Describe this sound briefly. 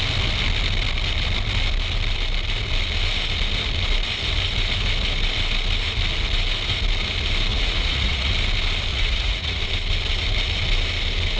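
Car driven at speed on a race track: its engine running and wind rushing over an outside-mounted camera, a steady, dense noise with a constant hiss and a low rumble.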